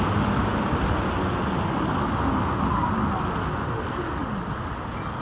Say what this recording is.
Sound effects > Vehicles
Tram arrival and departure sequences including door chimes and wheel squeal. Wet city acoustics with light rain and passing cars. Recorded at Sammonaukio (19:00-20:00) using iPhone 15 Pro onboard mics. No post-processing applied.